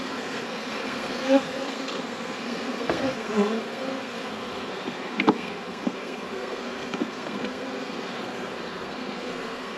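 Honeybees buzzing steadily over an open hive, with single bees now and then passing close by, their hum rising and falling in pitch. A few sharp knocks and clicks break in, the loudest about five seconds in.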